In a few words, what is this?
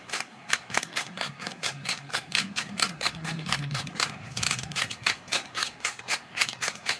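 salt grinder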